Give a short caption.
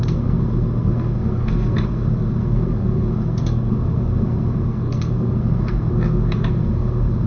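Computer mouse clicking: about fifteen short, sharp clicks spread unevenly, some in quick pairs, over a steady low hum.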